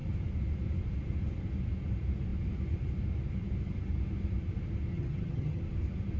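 Boeing 777 cabin noise on approach, heard from inside the passenger cabin: a steady, loud rumble of engines and airflow with a faint steady high whine over it.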